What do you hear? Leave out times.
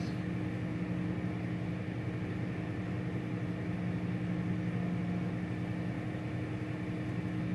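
Automatic touch car wash running: a steady hum of its pumps and motors, with water spray hissing.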